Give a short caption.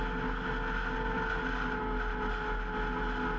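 Zero SR electric motorcycle's motor whining while riding.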